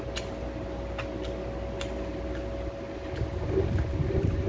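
A person chewing dried red dates (Hotan jujubes): irregular small mouth clicks and smacks, a little louder about three and a half seconds in, over a steady low hum.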